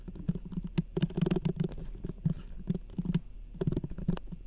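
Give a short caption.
Low, indistinct muttering under the breath, with scattered clicks of a computer keyboard and mouse as numbers are typed in, over a steady low hum.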